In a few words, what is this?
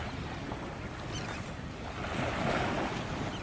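sea surf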